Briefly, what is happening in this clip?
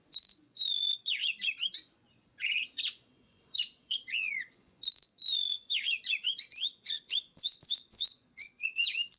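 Oriental magpie-robin singing: a rapid stream of varied, sweet whistled phrases, broken by short pauses.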